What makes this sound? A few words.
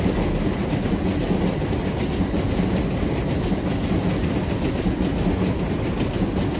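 train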